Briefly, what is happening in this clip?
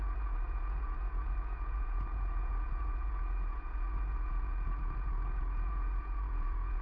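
Motorcycle engine idling steadily, picked up by a camera mounted on the bike itself, with a strong low rumble.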